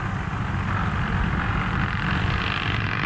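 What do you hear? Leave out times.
A line of buried explosive charges detonating one after another along a pipeline trench.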